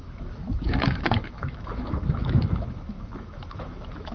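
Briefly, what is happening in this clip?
Seawater washing in waves.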